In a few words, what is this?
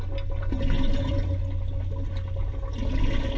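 air bubbles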